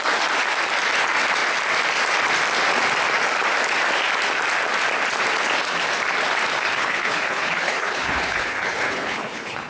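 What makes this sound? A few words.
audience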